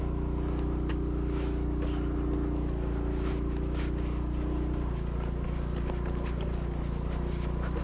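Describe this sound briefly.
TVS Jupiter scooter's single-cylinder engine running at steady revs.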